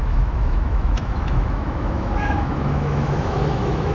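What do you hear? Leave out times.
Steady wind rumble on the microphone of a moving bicycle.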